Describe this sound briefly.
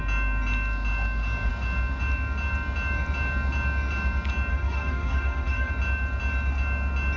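Grade-crossing warning bell ringing steadily while Canadian Pacific diesel locomotives draw up to the crossing, their engines a low steady rumble underneath.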